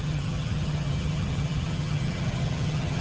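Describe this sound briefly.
The 2019 Mercedes-AMG G 63's twin-turbo V8 idling steadily, a low, even engine note.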